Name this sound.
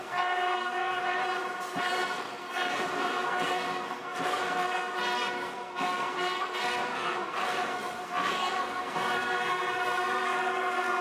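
brass band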